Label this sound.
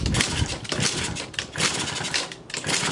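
scooter engine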